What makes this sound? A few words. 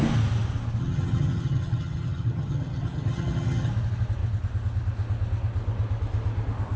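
motorcycle engine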